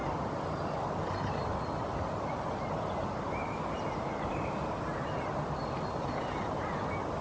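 Steady low outdoor rumble with faint, short bird calls scattered through it.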